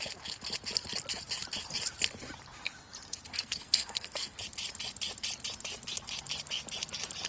Soundscapes > Nature
Charlie Chaplin the baby sheep sucking bottle